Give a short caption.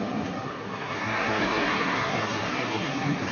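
Boeing 747's jet engines running at low thrust as the airliner taxis, a steady loud noise with faint steady tones running through it.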